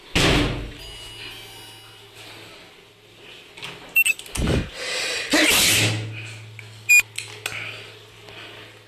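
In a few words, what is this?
door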